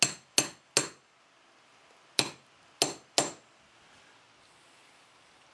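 A hammer tapping a cap onto the end of a metal axle rod: seven sharp strikes, four in quick succession, then three more after a pause of about a second.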